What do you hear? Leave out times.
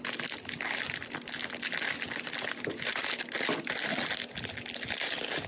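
Clear plastic zip-top bag crinkling as it is unzipped and handled, with sharp little clicks of costume jewelry shifting inside.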